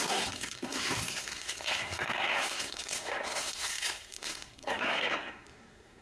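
Thin plastic bag crinkling as it is handled and emptied, in three short bursts, with a few light clicks between them.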